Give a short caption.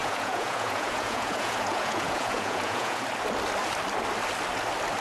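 Steady rushing of a shallow river's water flowing over rocks.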